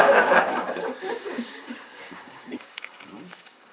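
A group of listeners laughing, loudest in the first second and dying away over the next second or so, leaving a few faint scattered chuckles.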